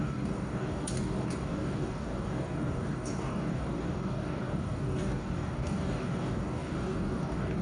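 Steady low mechanical hum of running workshop machinery, with a few light clicks about half a second in and again later.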